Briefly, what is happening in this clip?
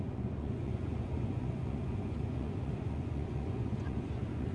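Diesel locomotive of the V-Train (Baekdudaegan canyon train) idling while standing: a steady low engine hum that does not rise or fall.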